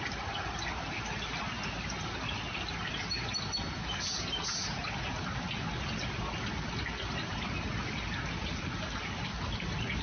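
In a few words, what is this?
dripping water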